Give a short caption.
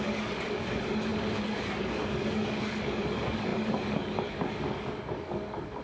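A long ballast train's wagons rolling past on the rails, a steady clickety-clack of wheels over the rail joints with a constant hum.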